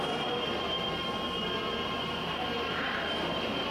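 Steady indoor background noise with a thin, faint high whine running through it; no distinct event.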